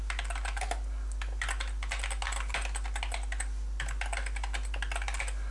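Typing on a computer keyboard: quick runs of keystrokes with a brief pause about three and a half seconds in, stopping shortly before the end, over a steady low hum.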